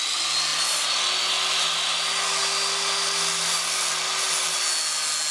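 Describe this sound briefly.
Electric grinder with a cutoff wheel cutting through a motorcycle drive chain.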